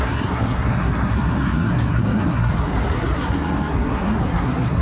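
Steady low rumble of road traffic, with no clear single event standing out.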